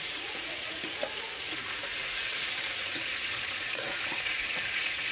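Shrimp and mustard oil sizzling steadily in an aluminium kadai, with a metal spatula scraping the pan and knocking against it a couple of times as the fried shrimp are lifted out.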